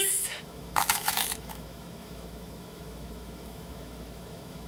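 Biting into a banana muffin with a dry outer crust: a short crackle of crisp clicks about a second in, then quiet chewing over a low steady hum.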